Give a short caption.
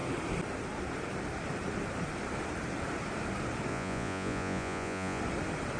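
Ruskeala waterfalls on the Tokhmajoki River: water rushing and splashing over rock rapids in a steady, dense noise. The tone of the noise shifts slightly at a few cuts between shots.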